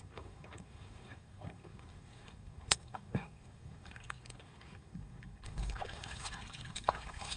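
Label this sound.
water splashing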